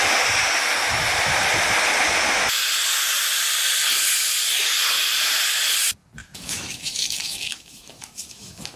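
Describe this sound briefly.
Laifen Swift high-speed brushless hair dryer blowing on hair held on a round brush: a steady rushing hiss that cuts off and comes back abruptly several times, with quieter stretches of scattered small clicks in between.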